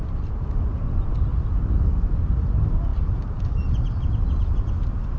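A steady low outdoor rumble with a bird's quick run of about eight high chirps a little after three and a half seconds in.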